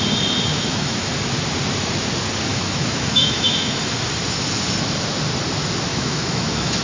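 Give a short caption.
Steady hiss of heavy rain and wet street noise on a body-worn camera's microphone.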